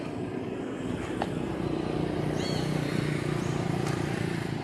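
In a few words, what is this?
vehicle engine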